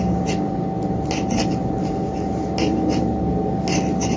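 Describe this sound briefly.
Knitting needles clicking and scraping faintly and irregularly as knit stitches are worked, over a low steady hum.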